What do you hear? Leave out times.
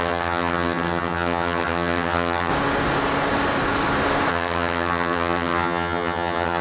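Onboard sound of an FPV model plane in flight: a steady rush of air over the camera microphone with a constant electric-motor and propeller hum.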